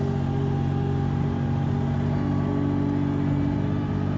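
Engine of a Caterpillar Navigator 5500 piggyback forklift running steadily as the machine is driven, its note changing slightly about two seconds in.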